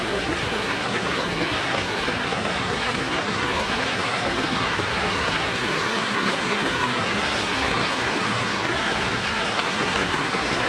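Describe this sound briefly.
A small forest brook splashing over stones in a little cascade, a steady rush of water.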